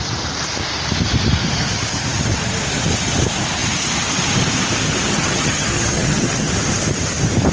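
Sea waves washing against shoreline rocks, with wind buffeting the microphone in gusty low rumbles.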